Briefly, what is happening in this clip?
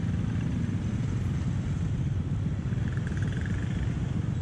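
Motorbike engines and street traffic close around a small scooter, a steady low rumble that does not let up.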